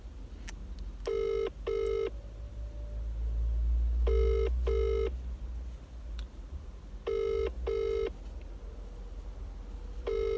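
British double-ring ringback tone from a phone's loudspeaker: an outgoing call ringing, not yet answered, with pairs of short rings four times, about three seconds apart. A low rumble swells and fades around the middle.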